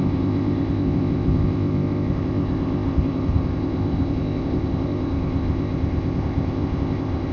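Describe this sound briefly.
Jet airliner cabin noise in the climb after takeoff: a steady roar of engines and airflow with a few constant hums layered in.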